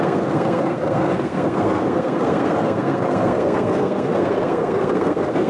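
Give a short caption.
Strong storm wind buffeting the microphone, over the steady rush of storm waves breaking on the shore.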